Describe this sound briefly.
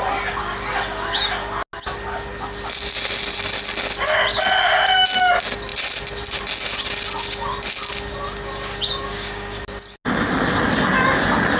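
Stick-welding arc with a 6013 rod crackling and hissing in short bursts as a new piece is tack-welded onto a tractor's steel wheel.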